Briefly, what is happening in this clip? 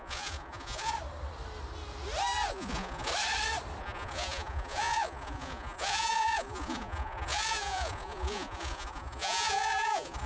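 Eachine Tyro99 FPV racing quadcopter flying, its four brushless motors (2206, 2150 kV) whining in short bursts as the throttle is punched, the pitch rising and falling with each burst.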